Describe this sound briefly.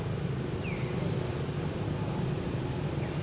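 A steady low engine-like hum runs throughout.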